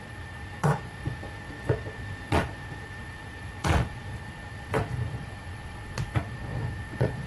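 K'nex plastic rods and connectors clicking and snapping together as they are fitted by hand: about six sharp clicks a second or so apart, the loudest about three and a half seconds in, with a few fainter ticks between.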